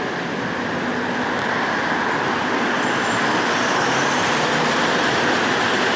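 Steady city traffic din from buses and cars, a continuous even noise that grows a little louder about halfway through.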